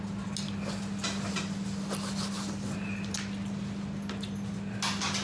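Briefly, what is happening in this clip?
A steady low hum with scattered light taps and clicks.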